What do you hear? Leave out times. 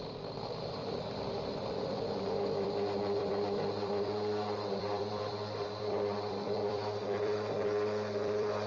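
Angle grinder spinning a diamond core bit, boring a faucet hole through a marble countertop, with a vacuum drawing off the dust at the bit.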